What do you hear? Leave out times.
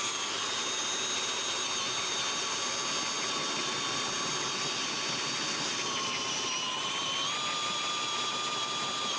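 Cordless hand drill driving a 1-inch carbide annular cutter through solid cast iron.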